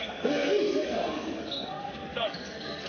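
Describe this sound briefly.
Basketball game on an indoor court: the ball bouncing.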